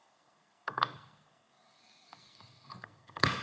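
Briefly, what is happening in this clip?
Steel parts of an engine crane's hydraulic ram clunking together as a bracket and pin are fitted onto the ram's top end by hand: several sharp knocks at irregular intervals, with quiet gaps between.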